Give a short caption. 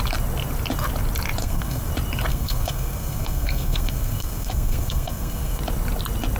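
Close-up eating sounds: a person chewing a mouthful of natto mixed with herb leaves, with many small, irregular clicks and smacks.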